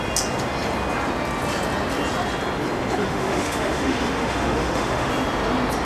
schauspiel köln - vor der vorstellung, aussen / before the show, outside
menschen warten auf den beginn der vorstellung, 4711 glockenspiel im hintergrund
people waiting for the show, 4711 chime in the background